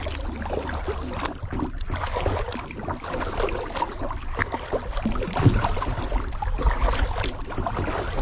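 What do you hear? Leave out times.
Kayak paddle strokes splashing and water sloshing along the kayak's hull, with a low rumble of wind on the microphone.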